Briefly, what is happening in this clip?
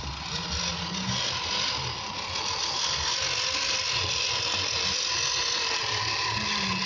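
Electric motor and geared drivetrain of a 1/10-scale RC Jeep Rubicon crawler whirring as it drives, with a faint steady whine.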